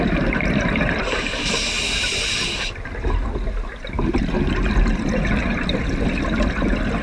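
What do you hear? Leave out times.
Scuba diver breathing through a regulator.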